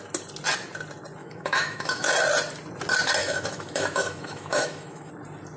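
A spoon scraping and knocking against the inside of a pressure cooker as thick cooked khichdi is scooped out into a pan, in irregular clatters that thin out near the end.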